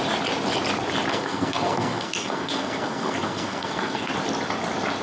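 Hotpot broth bubbling steadily in a pot on a portable gas stove, with scattered light clicks of chopsticks and cups.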